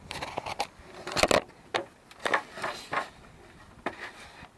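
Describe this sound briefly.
Handling noise from a camera being gripped and moved: irregular knocks, clicks and rubbing right on the microphone.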